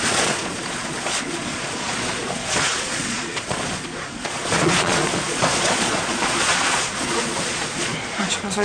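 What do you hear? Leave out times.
A jacket's fabric rustling and swishing in irregular bouts as it is pulled on and adjusted, with faint voices in the background.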